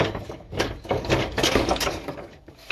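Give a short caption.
Front bumper of a 1997 Ford Expedition being pulled off the truck.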